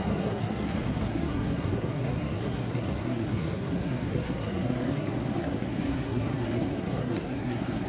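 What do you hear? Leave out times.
Passenger train coaches rolling past close by, with a steady, loud rumble and clatter of wheels on the rails.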